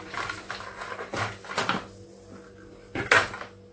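Rustling and crinkling of a plastic pouch being folded shut, clipped and set down on a counter, with several short knocks; the loudest is a sharp knock a little after three seconds in.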